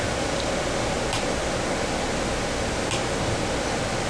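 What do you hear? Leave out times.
Computer mouse clicking.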